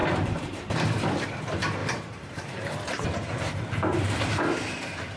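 Several men giving short shouts and effort calls as they heave a heavy roaster up onto a truck, with scattered knocks of metal between the calls.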